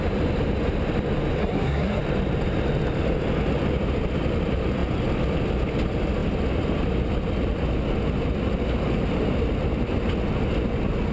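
Boeing Stearman biplane's radial engine running steadily at low power, with wind noise in the open cockpit, during the landing roll on a grass runway.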